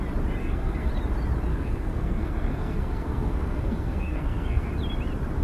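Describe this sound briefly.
Steady low outdoor rumble with faint, scattered bird chirps coming and going.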